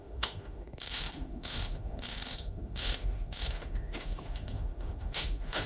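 Ratchet wrench tightening a rocker cover bolt: about six short ratcheting strokes, roughly two a second, then a couple of sharp clicks near the end.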